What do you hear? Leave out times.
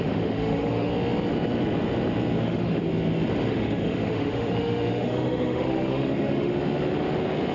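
Ducati 1199 Panigale's 1198 cc Superquadro L-twin engine at racing speed, its revs climbing and dropping several times as the rider accelerates, shifts and slows through corners. Wind rushes over the fairing-mounted camera under the engine note.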